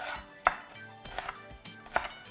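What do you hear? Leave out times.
Chef's knife dicing a red bell pepper on a wooden cutting board.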